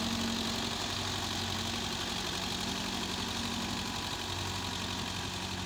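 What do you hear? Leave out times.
Belarus MTZ-50 tractor's four-cylinder diesel engine running steadily under load while the tractor pushes soil with its blade.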